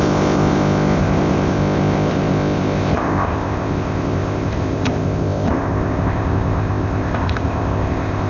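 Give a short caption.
Ocean surf breaking and wind buffeting the microphone, a steady rushing noise that shifts abruptly several times.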